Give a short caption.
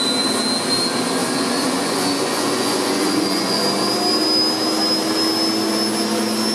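Eurocopter SA-332L1 Super Puma's Turbomeca Makila turboshaft engines spooling up during start, heard from the cockpit: a loud turbine whine with several tones rising slowly and steadily in pitch over a continuous rush.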